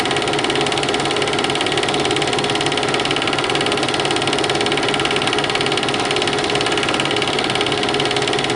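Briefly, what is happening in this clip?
Film projector running with an even, unbroken mechanical rattle.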